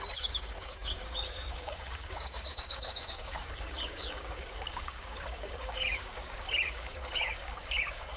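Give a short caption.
Birds chirping and calling outdoors.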